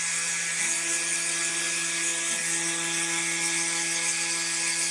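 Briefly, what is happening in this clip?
Desktop CNC wood-carving machine running: the spindle motor gives a steady whine with a high hiss as it cuts, while the stepper motors' hum swells and dips as the carving head moves.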